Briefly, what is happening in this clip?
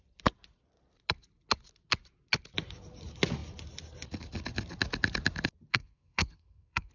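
A knife cutting and splitting a small piece of wood.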